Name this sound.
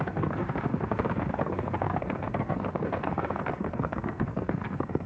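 horse hooves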